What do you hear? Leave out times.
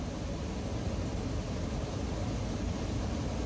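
Steady rushing noise of wind blowing across the microphone.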